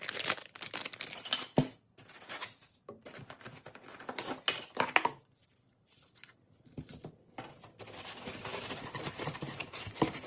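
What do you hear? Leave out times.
Cardboard shipping box being opened and unpacked by hand: irregular tearing and rustling of cardboard and tape, crinkling plastic bags and handled foam packing, with scattered knocks and a few short pauses.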